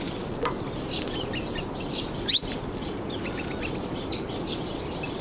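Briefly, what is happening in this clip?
Streaky-headed canary and other small birds bathing in a bird bath.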